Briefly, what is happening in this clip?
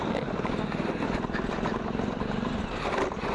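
Tunwal Elektrika electric scooter ridden over a potholed road, its body parts, footpegs and handlebar rattling and knocking over a steady rushing noise.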